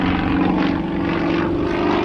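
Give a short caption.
Yakovlev Yak-55M's nine-cylinder M-14P radial engine and propeller during aerobatics. The engine note slides down and climbs back up several times as the plane manoeuvres.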